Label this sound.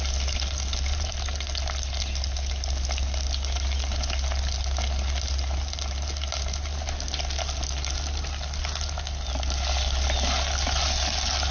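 frying food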